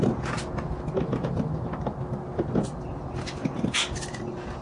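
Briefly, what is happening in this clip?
Hand-tool work on a pickup's front end: scattered metallic clicks, clinks and knocks.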